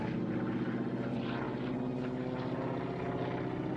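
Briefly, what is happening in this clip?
North American Harvard Mk. II in flight, its Pratt & Whitney R-1340 Wasp radial engine and propeller giving a steady, even sound.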